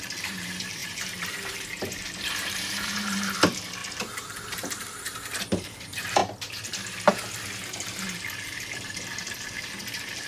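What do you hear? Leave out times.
Battery-powered Zuru Micro Boats toy speedboats running in a water-filled plastic track: the tiny motors hum on and off while the propellers churn and splash the water, with occasional sharp knocks.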